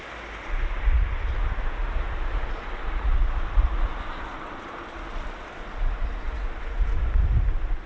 Viseu, fifth floor H013.30